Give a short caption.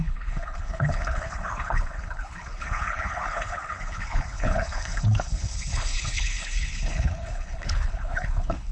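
Underwater sound picked up by a camera in its waterproof housing: muffled water movement and gurgling with a few faint clicks.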